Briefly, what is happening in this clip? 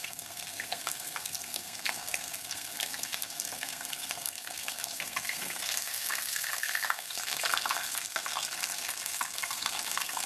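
Breaded pork cutlet deep-frying in a pot of hot oil.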